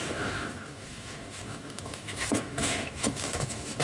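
Stiff card pages of a ring-bound handmade journal being handled and turned: soft paper rustling with a few light taps and clicks, the sharpest about two and a half seconds in.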